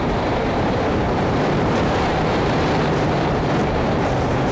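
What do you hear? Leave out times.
Motorcycle engine running on the road.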